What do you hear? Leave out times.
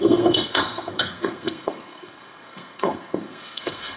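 Drill press head and its metal parts clinking and knocking as they are handled and fitted together on a wooden workbench: scattered light clinks.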